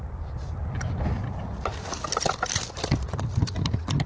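Galvanized pipe fittings being picked up and handled: scattered light clicks and knocks, with a sharp click about two seconds in followed by a few short metallic pings.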